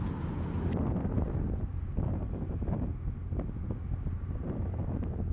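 Strong wind buffeting the camera microphone: a steady, heavy low rumble.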